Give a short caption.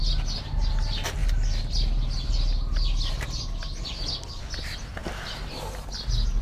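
Small birds chirping over and over throughout. A few sharper clicks and knocks come from hands working soil and plastic plant pots.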